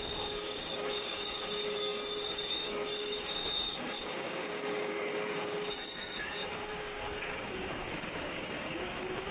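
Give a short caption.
CNC router spindle milling a white-faced board, together with a shop vacuum running as its hose sucks up the chips at the bit: a steady high whine over a continuous rushing noise.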